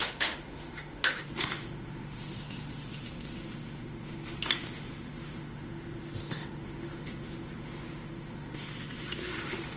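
A spoon clinking against a tea caddy and glass teapot as loose black tea is spooned in, with a few sharp clinks in the first half. Near the end, water is poured into the glass teapot over the tea and rosebuds, a splashing pour that stops suddenly.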